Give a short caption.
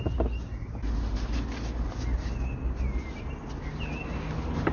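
Outdoor ambience: a steady low rumble with small birds chirping now and then, and a few light clicks and knocks as the metal bar is handled in a plastic tub.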